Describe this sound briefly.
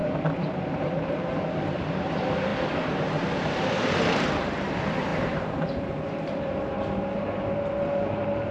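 Riding noise from an electric-assist bicycle moving along a street: a steady mid-pitched whine under road and wind noise.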